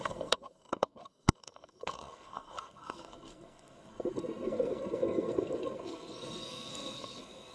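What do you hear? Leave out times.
Scuba diver breathing through a regulator underwater: a high hissing inhale alternating with a gurgling rush of exhaled bubbles, about four breaths over the stretch.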